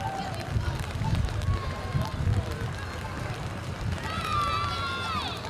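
Outdoor crowd voices over an uneven low rumble, with one loud high-pitched call that bends and drops away near the end.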